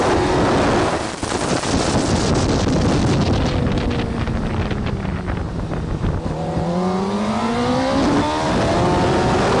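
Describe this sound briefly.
Racing motorcycle heard from onboard, the engine note almost drowned at times by heavy wind roar.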